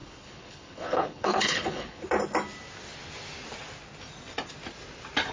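China cups and saucers clinking against each other as they are handled and taken out of a box: a cluster of sharp clinks in the first half, one leaving a brief ring, then lighter clicks near the end.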